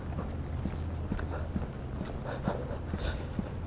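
Footsteps of a person walking on a paved sidewalk, about two steps a second, over a steady low rumble.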